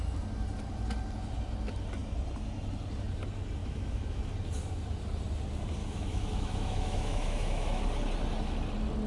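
Road traffic on a city street: a steady low engine rumble, with one vehicle's tyre and engine noise swelling and passing in the second half.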